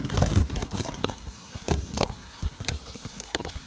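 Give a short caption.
Strong wind buffeting a phone's microphone: a gusty low rumble that swells and eases, with scattered sharp crackles and taps.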